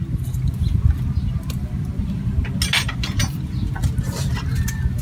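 Wood fire burning in a clay stove: a steady low rumble with scattered short clicks and crackles, the sharpest about two and a half seconds in.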